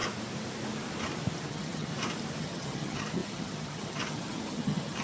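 Clock ticking steadily about once a second, with a faint steady hum and a few soft low knocks, the strongest near the end.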